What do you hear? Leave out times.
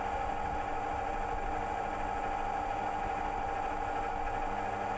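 Small Chinese milling machine spinning a 50 mm face mill fitted with carbide inserts, taking a light 20-thou face cut.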